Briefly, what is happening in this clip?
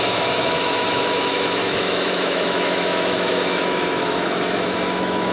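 Heavy-haul transport rig's diesel engine running steadily: a constant mechanical hum that grows a little louder.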